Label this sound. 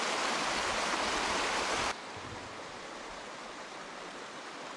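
running water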